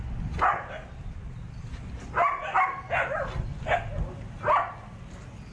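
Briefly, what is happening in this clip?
A dog barking repeatedly in short clusters of barks, over a low steady hum.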